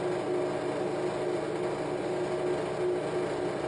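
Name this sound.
hum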